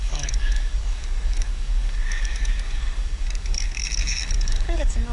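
Brief, indistinct voices, one near the start and one near the end, over a steady low rumble.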